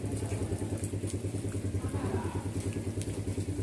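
A small engine running steadily at idle, with a low hum and a fast even pulse, over the light patter of rain on the pond.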